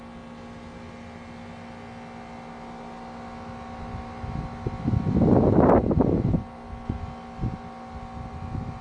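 Gusty wind buffeting the microphone ahead of an advancing dust storm: about four seconds in, a loud, rough rumbling gust lasts nearly two seconds, followed by smaller, irregular buffets. A steady low hum runs underneath throughout.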